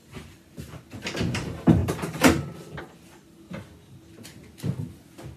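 Wooden wardrobe door being opened, with a series of knocks and clatter as things are handled inside, loudest about two seconds in.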